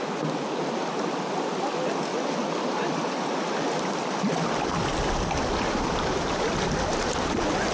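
River current rushing and splashing around a kayak hull as it runs into rough water, growing slowly louder. About halfway through, a low rumble of wind on the microphone comes in.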